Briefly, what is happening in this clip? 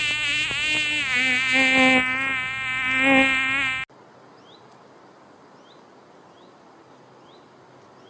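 A flying insect buzzes close by, with a wavering pitch.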